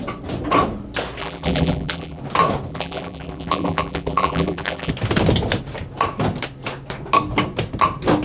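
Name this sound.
lab bench work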